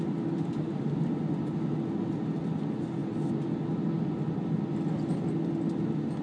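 Jet airliner cabin noise while taxiing, heard from a window seat over the wing: a steady engine drone with a low hum.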